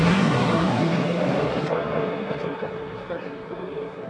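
Police motorcycle engines running loud as the bikes ride off, with a brief dip in pitch about a second in, then fading over the second half.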